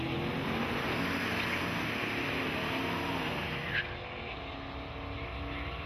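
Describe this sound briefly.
A drag race launch.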